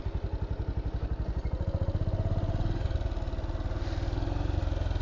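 Motorcycle engine running at low revs as the bike rolls slowly, a quick even putter of firing pulses, with a faint higher tone joining about two seconds in.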